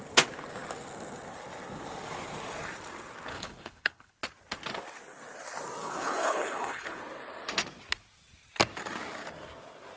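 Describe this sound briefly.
Skateboard wheels rolling over a concrete skatepark surface, the rolling noise rising and fading in long stretches. It is broken about half a dozen times by sharp clacks of the board hitting the ground or a ramp.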